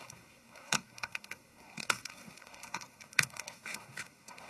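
Shattered iPhone 12 back glass cracking and crunching as a blade pries it off the frame: a string of sharp snaps and small clicks, four of them louder, about one a second.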